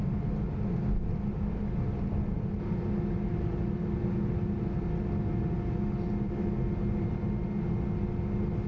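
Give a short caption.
Airbus A320 airliner taxiing, heard inside the cabin: a steady low rumble with an even engine hum.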